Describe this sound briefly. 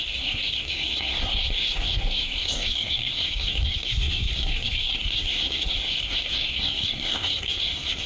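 A chorus of many frogs calling, a steady high trill of fast pulses, with low thuds underneath.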